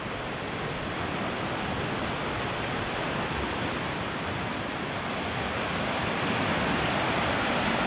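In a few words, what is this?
river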